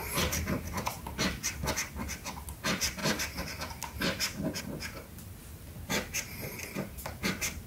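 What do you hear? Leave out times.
A coin scratching the coating off a lottery scratch-off ticket in short, faint, irregular strokes.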